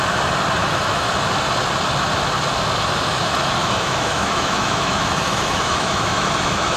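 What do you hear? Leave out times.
Boeing 767-300ER jet on approach, heard from a distance as a steady rumble and hiss.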